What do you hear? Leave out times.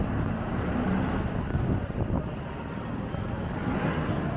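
Road traffic.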